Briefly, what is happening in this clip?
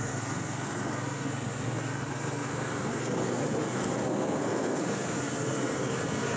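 ATV engine running steadily as the quad bike drives along.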